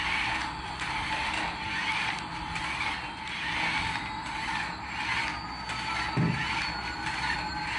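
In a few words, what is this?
toy motor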